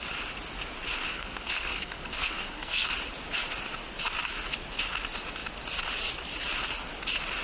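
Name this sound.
snow crunching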